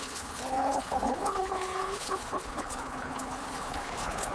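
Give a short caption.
A flock of hens clucking as they forage.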